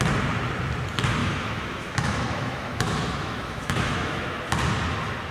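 Basketball being dribbled on a hardwood court, seven evenly spaced bounces a little under a second apart, each ringing on in the echo of a large gym hall.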